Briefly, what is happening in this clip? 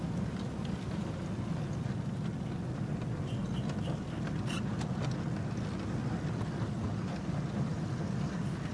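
Ride-on miniature railway train running along the track, heard from a riding car: a steady low rumble of wheels on rail, with scattered clicks and knocks now and then.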